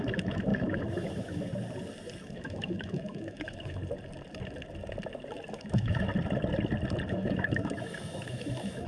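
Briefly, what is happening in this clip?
Scuba diver breathing through a regulator underwater: exhaled air bubbling out in rumbling surges.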